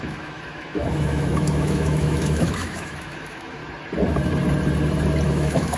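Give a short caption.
Electrolux Turbo Economia 6 kg top-loading washing machine agitating its load.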